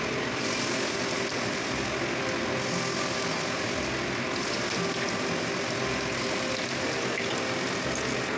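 Hot oil sizzling steadily in a kadai as cabbage-and-carrot fritters deep-fry, with a few faint clicks.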